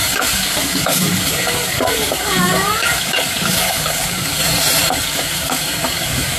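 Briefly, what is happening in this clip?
Cooking sounds: a utensil clinking and knocking against a pot over a steady sizzling hiss.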